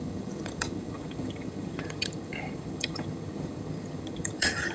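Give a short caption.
A metal spoon clinks and scrapes against a ceramic bowl while someone eats soft, thawed frozen ripe persimmon (hongsi) with deliberate wet lip-smacking. Sharp clicks come in clusters several times, with quiet gaps between.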